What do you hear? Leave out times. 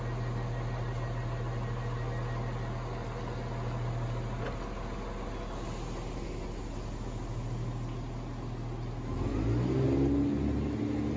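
Diesel multiple unit's underfloor diesel engine idling with a steady low hum.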